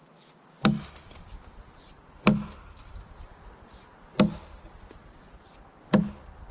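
Council Tool Boys Axe chopping into a downed log: four sharp strikes of the axe head biting the wood, about one every two seconds.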